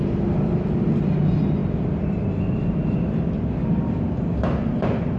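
Steady low rumble of background noise, with two short sharp clicks about four and a half seconds in.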